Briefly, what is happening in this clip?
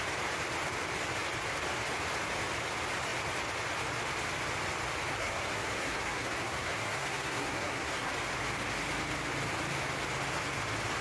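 A steady, even rushing hiss with no breaks, strokes or changes in level.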